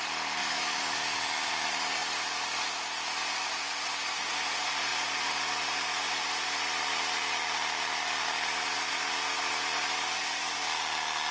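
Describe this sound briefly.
Corded Bosch reciprocating saw with a coarse pruning blade cutting into arborvitae at the base of the bush, running steadily with a high motor whine.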